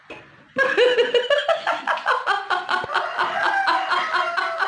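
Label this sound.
laughter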